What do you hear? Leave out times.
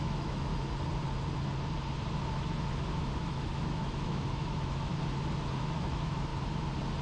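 Helicopter in flight: a steady engine and rotor drone, a strong low hum with a constant higher tone over even noise, unchanging throughout.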